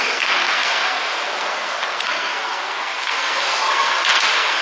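Ice hockey rink sound during play: a steady scraping hiss of skates on the ice, with a few sharp clicks of sticks and puck, the loudest about four seconds in.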